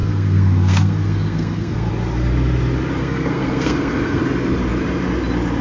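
A vehicle engine idling steadily with a low hum, with two sharp clicks about three seconds apart.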